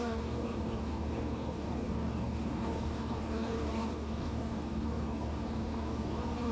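Honey bees buzzing: a steady hum with a few louder, wavering buzzes rising over it, at the very start, around two and a half to three and a half seconds in, and again near the end.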